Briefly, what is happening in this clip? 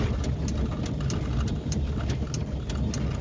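A car driving slowly, heard from inside the cabin: a steady low engine-and-road rumble with frequent rattles and clicks as the tyres run over cobblestones.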